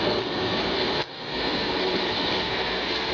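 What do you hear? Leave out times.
Virgin Class 390 Pendolino electric train passing close by: a loud, continuous rush of wheel and air noise.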